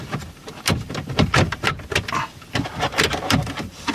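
Plastic dash trim and radio kit being pressed into a Volkswagen Beetle's dashboard: a run of irregular sharp clicks and knocks as the panel clips snap into place, busiest about one and a half seconds in and again around three seconds in.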